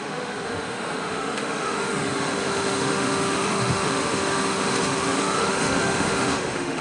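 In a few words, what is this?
minivan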